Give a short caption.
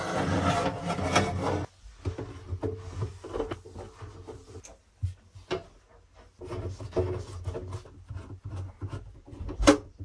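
Handling noises from the spot welder's sheet-metal case.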